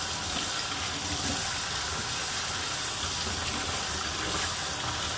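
Kitchen tap running steadily, the water pouring through a fine mesh strainer of raw quinoa and into a bowl in the sink as the grain is rinsed.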